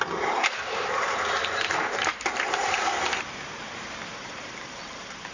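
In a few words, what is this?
skateboard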